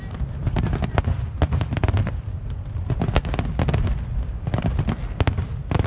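A fireworks display: aerial shells bursting in quick succession, a dense run of sharp cracks and bangs over a continuous deep rumble.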